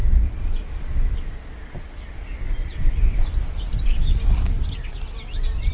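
Birds chirping, with short calls scattered through and busiest about four to five seconds in, over a steady low rumble of outdoor background noise.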